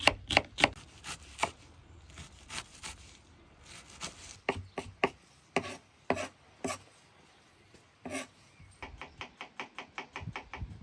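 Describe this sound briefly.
Kitchen knife chopping onion on a wooden cutting board: a few light single cuts.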